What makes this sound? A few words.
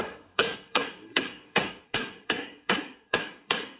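hammer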